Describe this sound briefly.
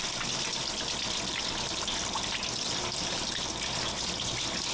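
Tap water running over hands at a steel kitchen sink.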